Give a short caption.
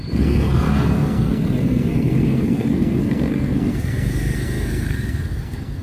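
Street traffic: cars and motorbikes running and passing.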